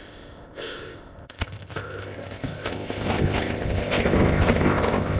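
Mountain bike riding fast down a dirt trail: tyre noise on the dirt with many small rattles and clicks from the bike, starting abruptly about one and a half seconds in and growing louder.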